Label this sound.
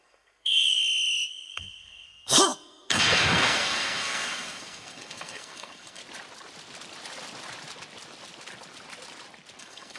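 swimmer splashing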